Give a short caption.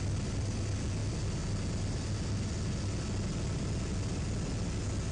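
Helicopter engine and rotor heard from inside the cabin in flight: a loud, steady drone with a faint high whine over it.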